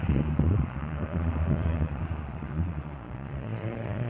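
Road traffic on a multi-lane highway: vehicles passing, a continuous rush of tyre and engine noise.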